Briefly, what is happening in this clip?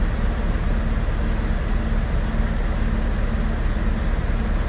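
Heavy diesel engine running at a steady drone.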